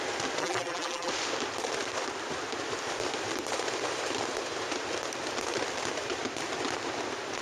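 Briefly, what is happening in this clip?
New Year's fireworks and firecrackers going off all over the city: many irregular sharp bangs and pops over a continuous crackling din.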